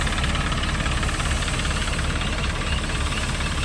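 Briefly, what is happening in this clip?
Tractor engine running steadily, driving an HTP spray pump.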